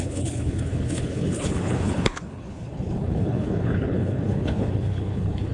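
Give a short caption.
A Toyota Land Cruiser's bullbar winch runs steadily under load as it hauls a bogged vehicle on its cable, over the low drone of the idling engine.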